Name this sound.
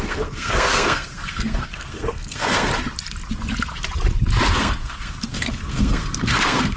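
water splashing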